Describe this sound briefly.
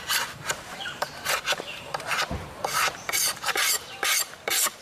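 Large knife blade scraping and shaving a bamboo shaft, in repeated rasping strokes.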